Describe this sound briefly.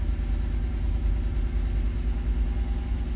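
2011 Lexus IS F's 5.0-litre V8 idling steadily, heard inside the cabin, still running cold after a 19-degree overnight cold start.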